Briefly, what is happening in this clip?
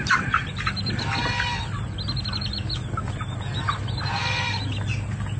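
Mother hen and her chicks calling.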